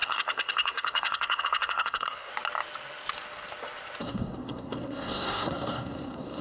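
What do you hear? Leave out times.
A serrated bread knife's teeth stroked rapidly with a leather strop, a fast rhythmic scraping with short pauses.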